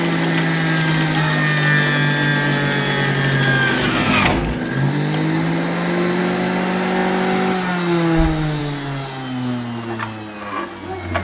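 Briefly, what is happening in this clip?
Electric centrifugal juicer running as carrots are pushed through it, the motor's hum dipping in pitch under each push and recovering.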